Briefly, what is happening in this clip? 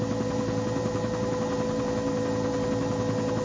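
Steady aircraft cabin noise: an engine drone with a constant whine and a fast, even pulsing, unchanging throughout.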